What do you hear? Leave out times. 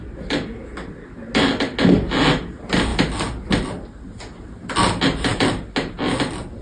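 Irregular short knocks, clicks and rustling in several bursts, from someone shifting and turning in heeled boots on a wooden floor.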